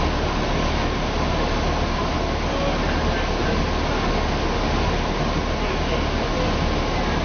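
Cabin noise inside a New Flyer Xcelsior XD40 city bus: the rear-mounted Cummins ISL9 diesel engine runs with a steady low drone under an even rush of noise, with a thin steady whine above it.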